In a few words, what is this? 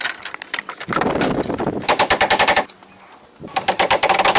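woodwork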